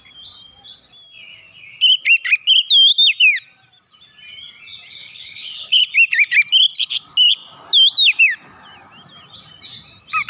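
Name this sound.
magpie-robin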